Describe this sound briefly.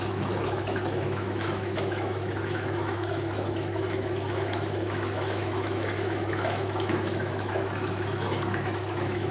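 Pedicure spa bowl's whirlpool jet running: water churning and splashing in the basin over a steady low hum.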